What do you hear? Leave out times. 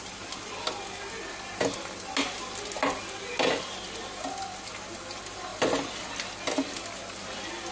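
Fish balls frying in oil in a small stainless steel saucepan, with a light sizzle. A metal slotted skimmer clinks sharply against the pan as the balls are turned and lifted.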